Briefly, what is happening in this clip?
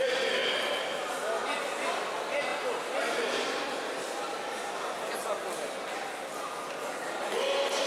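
Spectators' voices echoing in a large sports hall.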